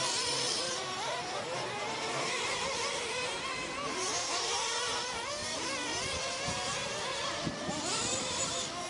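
Several radio-controlled off-road racing trucks running together, their motors rising and falling in pitch over one another as they accelerate and brake around the track.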